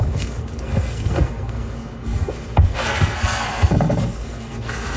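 Kitchen handling sounds as a silicone spatula is worked into a glass baking dish of cheese-topped baked potatoes on a wooden board: a few knocks, the sharpest a little under three seconds in, then a second or so of scraping and rubbing as a portion is cut and scooped.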